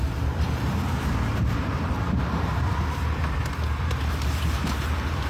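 Steady low rumble of a Chevrolet vehicle's engine running, heard from inside the cabin.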